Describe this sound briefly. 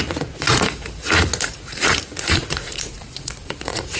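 Hands squeezing and pressing slime in a glass bowl.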